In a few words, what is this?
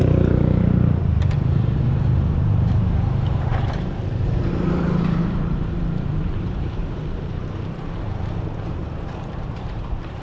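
wind noise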